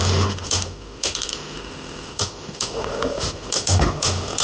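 Two Beyblade spinning tops battling in a plastic stadium, clacking against each other and the wall in sharp, scattered clicks. A quick run of clicks comes near the end.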